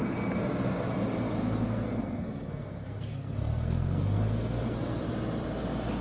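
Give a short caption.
Hidromek backhoe loader's diesel engine running under load, revving up and dropping back as it scoops and carries gravel.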